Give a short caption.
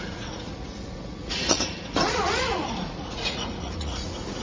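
Metal clinking and scraping as a spring-loaded mould bolt on a hydraulic block machine is unscrewed by hand.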